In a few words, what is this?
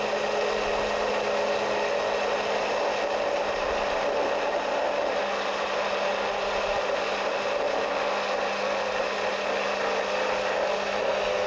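hand blender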